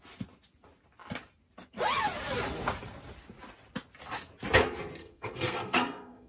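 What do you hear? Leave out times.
Firewood being loaded into a steel barrel wood stove: wooden logs knocking against the metal, with scraping and clunks of the stove's steel parts.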